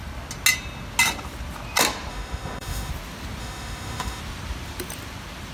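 The samovar's metal lid ring clinking three times, with a brief metallic ring, as it is set down onto the samovar's top; the third clank is the loudest. A few faint taps follow.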